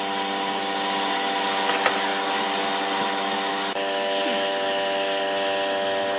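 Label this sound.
angle grinder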